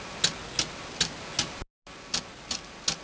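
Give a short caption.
Meccano balance-wheel clock ticking: the escapement's metal parts click in a fast, even rhythm as the spring-loaded balance wheel swings back and forth.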